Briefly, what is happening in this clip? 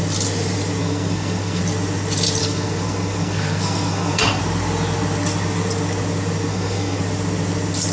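Hand squishing and tossing chopped salsa in a stainless steel bowl: soft wet squelches and light ticks over a steady low hum.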